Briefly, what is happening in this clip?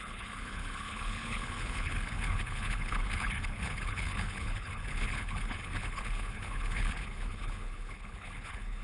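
Suzuki V-Strom 650's V-twin engine running under way, with wind buffeting the camera microphone.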